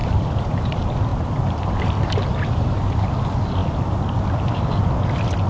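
Wind rumbling on the microphone, with small waves lapping against a rocky lakeshore and scattered light splashing ticks.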